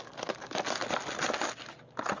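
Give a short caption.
Clear plastic shrink wrap being torn and crumpled off trading-card boxes by hand, in uneven bursts of crinkling and crackling.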